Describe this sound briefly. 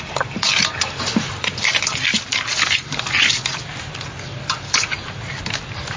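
Hands rubbing and squeezing whole chickens in a metal basin: irregular wet squishing and slapping of the skin, with sharp knocks now and then as the birds or fingers hit the bowl.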